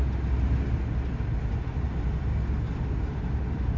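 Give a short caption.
Steady low rumble of a boat's engine running under way, with a constant rushing hiss over it.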